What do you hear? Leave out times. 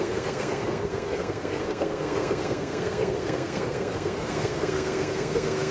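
Honda CBX1000's air-cooled inline-six engine running at steady revs as the bike cruises, an even, unchanging exhaust note. Wind noise on the microphone runs under it.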